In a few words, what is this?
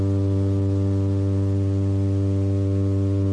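amplifier drone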